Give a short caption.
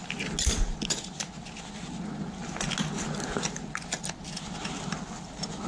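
Thin metal pick scraping and clicking against a piston and its lower piston ring, in irregular light clicks and scrapes.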